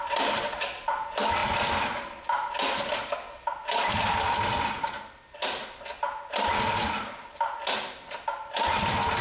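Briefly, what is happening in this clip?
Brand-new Predator Ghost 212cc single-cylinder engine being pull-started for the first time.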